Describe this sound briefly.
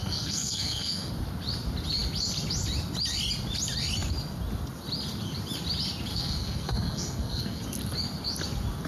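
Birds chirping and twittering in quick clusters of short high notes, repeating throughout, over a steady low background rumble.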